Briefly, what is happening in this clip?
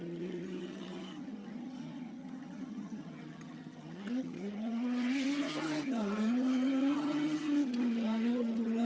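Race car engines running hard on a dirt track, the pitch climbing and dropping again and again as the cars accelerate, lift off and change gear.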